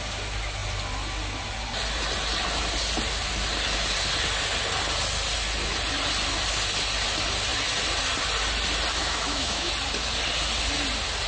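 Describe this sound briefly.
Chicken and spices sizzling in a hot iron kadhai over a wood fire.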